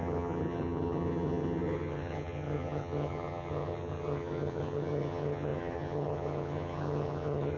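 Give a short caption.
Lawn mower engine running steadily at working speed while mowing.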